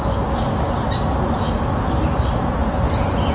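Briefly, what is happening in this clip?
Several small birds chirping in short, scattered calls over a steady low rumble.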